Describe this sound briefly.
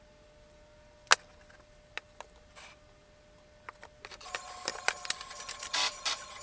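Plywood model parts clicking and clacking against each other and the workbench as they are handled and fitted together: many short, irregular knocks.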